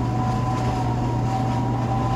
Sound effects > Objects / House appliances
MACHAppl-Samsung Galaxy Smartphone, MCU Oven, Beep, Start, Run, Stop Nicholas Judy TDC
An oven beeping, starting, running and stopping.
oven, Phone-recording, start, stop